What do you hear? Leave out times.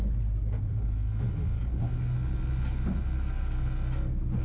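Boat engine running steadily under way: a loud, even low drone, with a few sharp knocks on deck.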